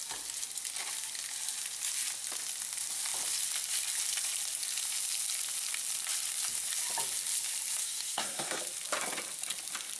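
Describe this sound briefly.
Rice frying in hot oil in a nonstick frying pan, a steady high sizzle, with repeated scrapes and clinks of a metal ladle stirring and turning it.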